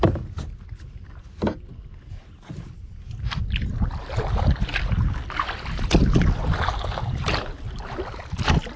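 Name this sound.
kayak paddle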